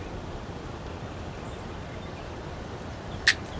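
Steady rush of a mountain creek and waterfall cascading over rock, with a single sharp click about three seconds in.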